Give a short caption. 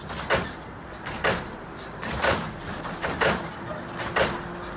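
Lowrider's hydraulic suspension hopping the car, with sharp metallic bangs as it slams up and down.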